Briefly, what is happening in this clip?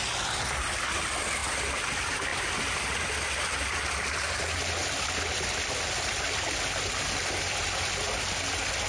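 Steady rushing of running water, with a low rumble underneath.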